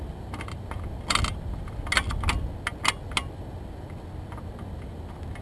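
A quick run of about eight sharp clicks and light knocks in the first half, over a steady low rumble of wind on the microphone.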